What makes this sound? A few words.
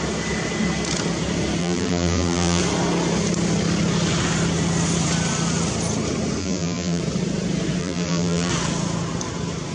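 vehicle engine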